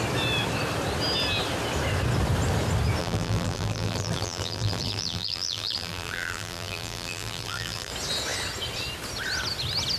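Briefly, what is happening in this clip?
Small birds chirping and singing, with quick high trills repeating over outdoor ambience.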